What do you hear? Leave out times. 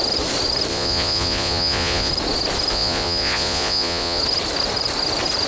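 Crickets chirping steadily in a faint night ambience, a fast, even pulsing trill, with scattered soft rustles and clicks of people walking through tall grass.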